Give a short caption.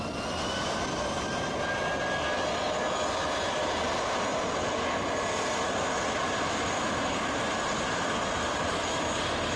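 Airbus A320 jet engines spooling up on the runway for takeoff.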